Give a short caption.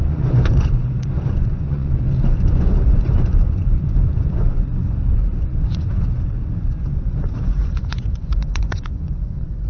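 Car driving slowly on a wet, rough dirt road, heard from inside the cabin: a heavy steady rumble of engine, tyres and suspension.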